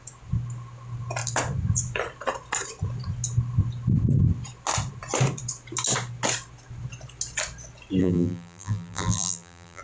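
Small spring snips cutting the packing tape along a cardboard box's seam and scraping against the cardboard: irregular sharp clicks and snips, loudest about four and a half to five and a half seconds in.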